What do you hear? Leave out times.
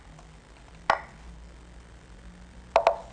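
Online chess move sounds.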